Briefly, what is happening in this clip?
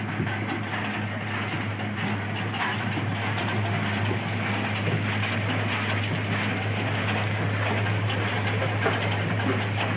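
Engine-driven ice-loading machinery running steadily at a fishing harbour: a constant low engine hum under a continuous clatter and crunch of crushed ice.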